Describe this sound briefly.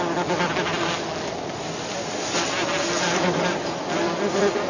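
Yellowjacket wasps buzzing in flight close by, a wavering wing buzz throughout.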